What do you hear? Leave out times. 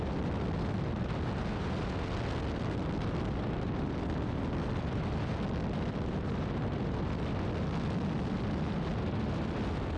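Wind buffeting the microphone of an Aerolite 103 open-cockpit ultralight in steady cruising flight, with the aircraft's engine running steadily underneath.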